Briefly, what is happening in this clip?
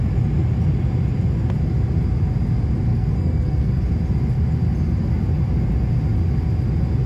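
Jet airliner cabin noise on the descent to landing: the engines and rushing air make a loud, steady low rumble, with a faint steady whine above it, heard from a window seat over the wing.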